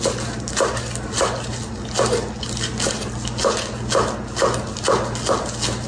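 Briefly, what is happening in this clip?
Kitchen knife chopping fresh spinach leaves on a cutting board.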